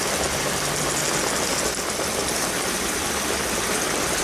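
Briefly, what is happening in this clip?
Steady rush of creek water running over rocks, with the RC rock crawler's electric motor whining faintly at times underneath.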